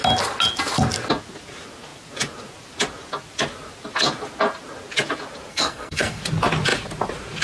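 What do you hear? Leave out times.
A knife chopping green peppers on a wooden stump, with a brass pestle knocking in a mortar.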